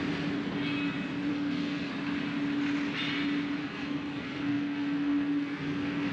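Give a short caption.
Steady mechanical hum over city street noise.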